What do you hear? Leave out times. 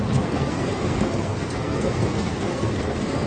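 Steady rain falling.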